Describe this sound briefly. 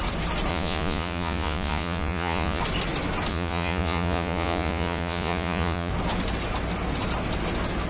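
Truck engine running and cab noise while driving, heard from inside the cab.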